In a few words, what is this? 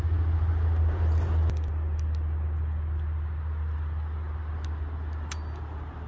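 wind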